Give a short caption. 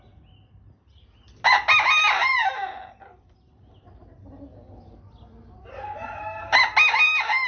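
Roosters crowing.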